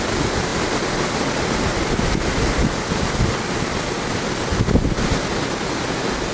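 Rough ocean surf breaking on the beach, a steady rushing noise, with gusts of wind buffeting the microphone, strongest a little past halfway.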